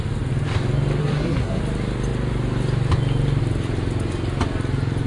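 A small engine running steadily, its hum swelling about half a second in, with a few sharp taps over the street noise.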